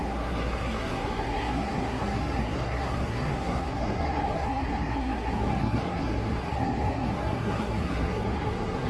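Steady vehicle rumble with a constant humming tone running through it, unchanging throughout.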